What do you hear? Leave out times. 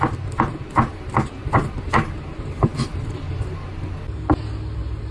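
Chef's knife cutting through a block of luncheon meat and knocking on a wooden cutting board: a few spaced chops.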